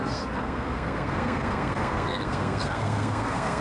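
Steady road traffic noise on a city street, a continuous rush of passing cars.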